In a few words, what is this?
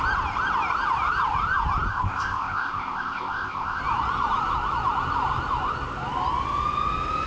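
siren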